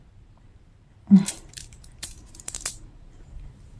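Handling noise from a silver-tone stretch bracelet with clear stones as it is picked up and slipped onto a wrist: a brief soft rustle, then a scattered run of small sharp clicks and clinks of metal and stones lasting about two seconds. This comes after about a second of near silence.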